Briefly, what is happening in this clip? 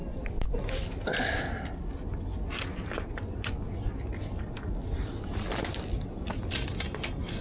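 Camping gear being handled and set down: scattered light clicks and clinks.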